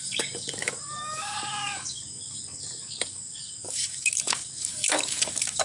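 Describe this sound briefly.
Scattered metal clanks and knocks from hands handling the water hopper and tank of a Kubota ER65 diesel engine.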